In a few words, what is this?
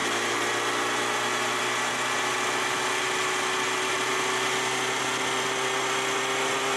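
motorcycle engine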